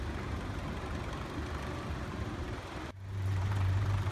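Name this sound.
tractor engine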